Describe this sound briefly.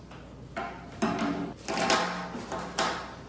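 Stream rocks being set down in an empty glass aquarium, clacking against one another and the tank: a run of sharp knocks, some ringing briefly.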